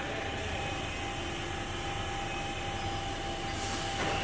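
London Underground 1992-stock train at the platform, with a steady low hum and a steady whine from its running equipment. A short hiss of air comes about four seconds in.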